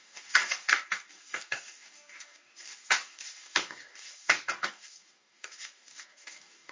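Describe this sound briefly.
Hinged metal binder rings clicking and card calendar pages rustling and tapping as the sheets are threaded onto the rings.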